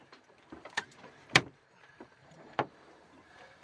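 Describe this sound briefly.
Freshly caught Pacific halibut thrashing on a fibreglass cockpit floor: scattered sharp thumps and slaps.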